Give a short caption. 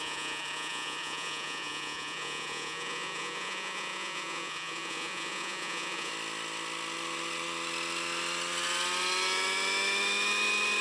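Glow (nitro) engine of a JR Vigor 60 RC helicopter running at idle.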